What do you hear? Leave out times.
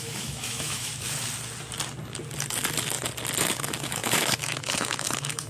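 Plastic wrapping crinkling and rustling as a toy train engine is unwrapped by hand.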